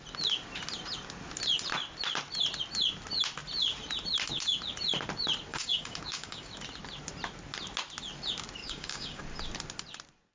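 Open wood fire crackling, with irregular sharp pops and snaps, some loud. Behind it a high chirp repeats, short falling notes at about three a second. Both cut off suddenly near the end.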